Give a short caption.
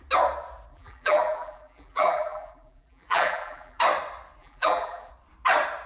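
French bulldog barking.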